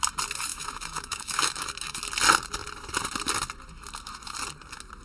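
Foil wrapper of a trading-card booster pack being torn open and crinkled by hand, in irregular crackling rustles. The crackling is loudest about two and a half seconds in and thins out over the last two seconds.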